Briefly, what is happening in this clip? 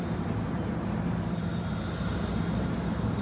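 NJ Transit MultiLevel passenger coaches rolling slowly past: a steady low rumble of wheels on rail with a steady low hum underneath.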